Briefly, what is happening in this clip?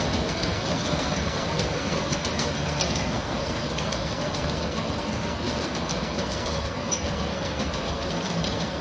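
G-scale model freight train behind USA Trains EMD F-unit diesels, rolling steadily over sectional track laid on a hardwood floor: an even rumble of metal wheels on the rails with light, scattered clicks as the cars cross the rail joints.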